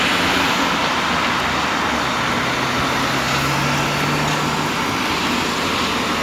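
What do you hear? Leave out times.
Steady background motor traffic noise.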